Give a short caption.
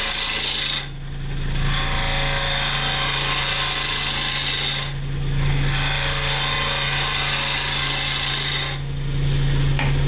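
Wood lathe running with a steady hum while turning tools cut a spinning maple burl blank, truing it up and cutting a tenon.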